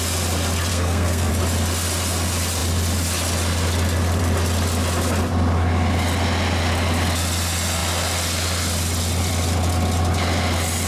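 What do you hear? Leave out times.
Wieland VacTrailer S4 industrial vacuum unit, driven by its 44 kW diesel engine, running at working speed: a steady low engine hum under a loud rush of air and gravel being drawn through a wide floor nozzle and suction hose.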